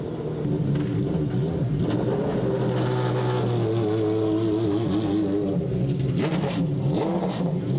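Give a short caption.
BMW V12 LMR race car's V12 engine idling.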